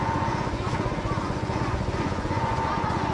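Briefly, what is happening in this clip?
A small engine running steadily.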